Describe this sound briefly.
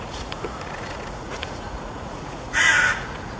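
A crow calling.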